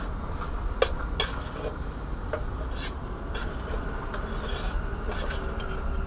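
A utensil scraping and clicking irregularly against a metal pot as diced bacon is stirred while it fries, with a couple of sharper knocks about a second in, over a steady hiss.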